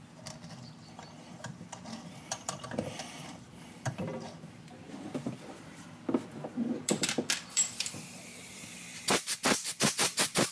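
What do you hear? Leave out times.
Hand tools working steel in a screw hole of a Stihl MS 260 chainsaw's aluminium crankcase during a Time-Sert thread repair. There is a scatter of small clicks and scrapes as the tool is turned.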